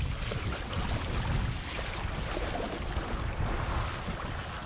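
Wind buffeting the microphone over the rush and splash of water along a sailing canoe's hull as it moves fast through choppy water.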